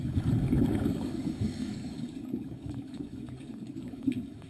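Muffled underwater rumble of scuba exhaust bubbles, heard through a GoPro's waterproof housing. It surges at the start and is loudest for the first second or so, then eases off.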